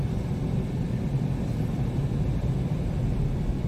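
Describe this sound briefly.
A car driving at road speed, heard from inside the cabin: a steady low rumble of tyre, engine and wind noise.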